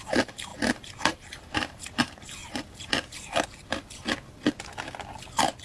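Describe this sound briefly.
Hard ice being bitten and chewed.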